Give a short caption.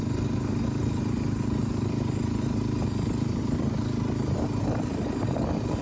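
Old Honda four-wheel-drive ATV's single-cylinder four-stroke engine running at a steady speed while riding.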